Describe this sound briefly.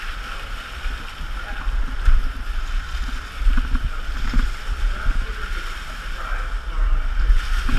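Heavy rumble and knocking of handling on a body-worn camera during a rappel down a wet slot canyon, over a steady rush of running water.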